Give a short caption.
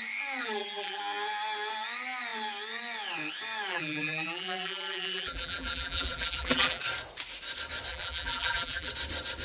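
A hand file scraping in quick, repeated strokes, in several short cut-together stretches.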